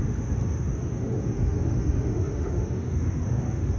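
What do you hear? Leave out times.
Outdoor ambience: a low, uneven rumble throughout, with a steady high-pitched insect drone above it.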